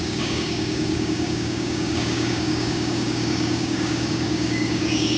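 Steady low hum of a running motor, holding one pitch without change, with a few faint brief rustles over it.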